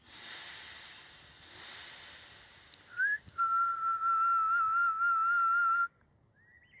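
A woman whistling through pursed lips: a short upward slide, then one held, slightly wavering note for about two and a half seconds that cuts off abruptly. Before it there is a couple of seconds of rushing noise.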